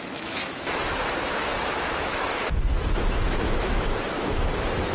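Steady rush of a desert stream's water and wind through the fan palms, an even hiss; from about three seconds in, wind buffets the microphone in low rumbling gusts.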